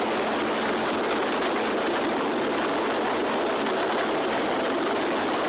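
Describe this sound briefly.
Loud, steady rush of an RC airplane in flight, picked up by a cell phone taped to the bottom of the plane: motor noise mixed with wind over the microphone.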